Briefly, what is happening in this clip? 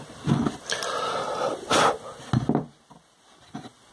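Green abrasive pad scrubbed in rapid back-and-forth strokes over a small cast silicon bronze skull, buffing the metal's highlights back through a dark liver of sulfur patina.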